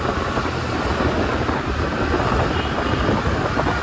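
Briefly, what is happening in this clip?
Suzuki Access 125 scooter's single-cylinder engine running under throttle as the scooter accelerates, with steady wind rushing over the microphone. The tank is on its last drops of petrol.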